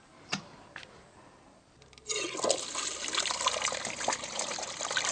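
Water running into a stainless steel bowl of cut potato sticks to rinse them; the flow starts about two seconds in, after a near-quiet stretch with a couple of faint clicks.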